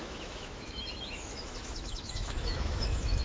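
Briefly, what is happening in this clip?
Small songbirds singing.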